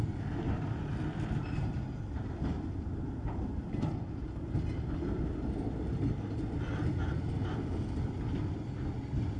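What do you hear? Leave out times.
Log-loaded bulkhead flatcars of a freight train rolling past: a steady low rumble of steel wheels on rail, with a few sharp clicks and knocks here and there.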